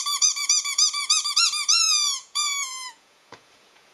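Squeaky rubber ball toy being chewed by a German Shepherd: a rapid run of short squeaks, about six a second, then two longer squeaks falling in pitch. The squeaking stops about three seconds in, and a faint click follows.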